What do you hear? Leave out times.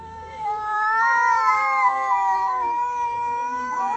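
Two cats yowling at each other in a standoff.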